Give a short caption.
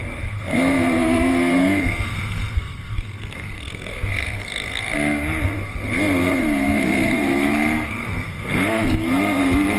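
Motocross dirt bike engine revving hard under racing load, its pitch climbing and falling back over and over with throttle and gear changes, over steady wind rush.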